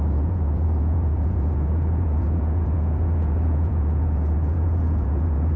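Steady cabin noise of an airliner in flight: a loud, even low hum with a hiss over it.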